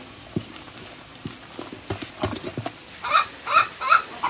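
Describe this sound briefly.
Two sharp knocks.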